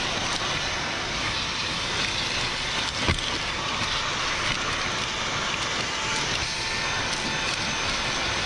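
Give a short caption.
Ecolumix cordless handheld vacuum cleaner running steadily with a high motor whine, its bare nozzle sucking sand and grit from a car's carpeted floor mat, with occasional clicks as grit is drawn in.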